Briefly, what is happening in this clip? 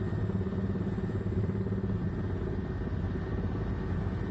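Helicopter rotor and engine heard from inside the cabin in flight: a loud, steady drone with a thin high whine over it.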